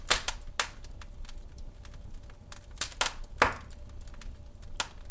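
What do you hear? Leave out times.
Douglas fir logs burning in a fireplace, crackling with irregular sharp pops and snaps over a low rumble of the flames.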